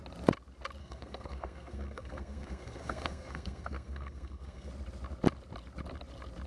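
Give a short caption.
Bicycle riding over a leaf-covered dirt path: a steady low rumble with scattered sharp knocks and rattles as it jolts over bumps.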